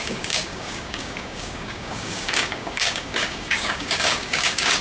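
Plastic sweet wrapper crinkling as it is handled, in short irregular crackles that come thicker from about two seconds in.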